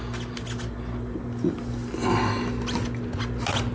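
Cable handling at a laptop: a brief rustle about two seconds in, then a sharp click near the end as an HDMI plug is pushed home into the laptop's side port, over a faint steady hum.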